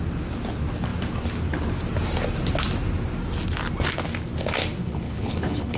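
Italian Greyhound chewing and tugging at a rope toy on a puppy training pad. The pad crinkles and rustles under it, with louder rustles about 3 seconds in and again around 4 to 5 seconds in.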